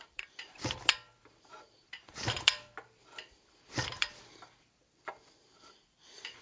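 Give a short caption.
Fly press driving a chisel into a red-hot square iron bar, stroke after stroke, to cut a groove down the bar.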